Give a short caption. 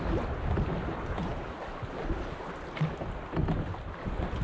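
Fast river current rushing past a canoe's hull as it runs downstream, with wind buffeting the microphone.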